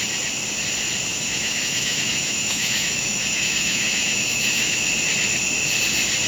Soundscapes > Nature
Near 90 Minute Loop of Katydids and Crickets (no chimes)
I attempted to do another "condo deck recording" of nighttime Katydid and Crickets sounds. This time the windchimes were put away. However, this happened to be a busy night air travel wise. The sounds of commercial jets was almost non stop! What to do? I took a "clean sounding" 6 minute clip and I made a long loop of the insect sounds. Good for chilling or falling asleep to. Recorded with a Zoom H6 Essential. Edited in AVS Audio Editor.
night, nighttime, summer